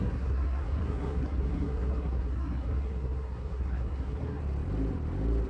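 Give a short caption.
Sport motorcycle engine accelerating through the gears.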